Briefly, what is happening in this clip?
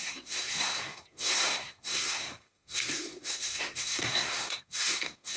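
A person chewing food close to the microphone.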